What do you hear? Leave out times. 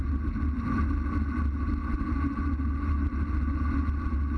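Wind rushing over the microphone of a camera riding on a bicycle in a fast road descent: a loud, steady low rumble with a faint whistle above it and a few sharp clicks.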